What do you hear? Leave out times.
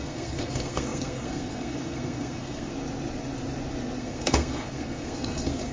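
Hot olive oil sizzling steadily in a frying pan of fried potato cubes. A few sharp clicks come from the slotted spoon knocking against the pan as the potatoes are scooped out.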